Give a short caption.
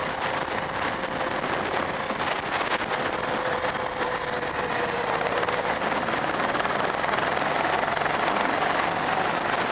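Go-kart engine running at racing speed, heard from on board the kart, its pitch rising and falling with the throttle through the corners.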